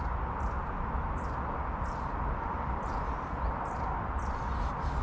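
Steady outdoor background noise with faint bird chirps now and then.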